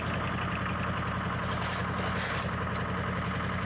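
Towable diesel air compressor's engine running steadily at a constant speed, with a few short sharp noises about two seconds in.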